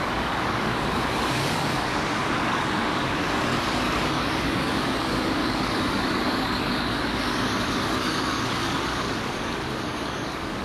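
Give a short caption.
Road traffic with buses and cars passing: a steady mix of engine and tyre noise.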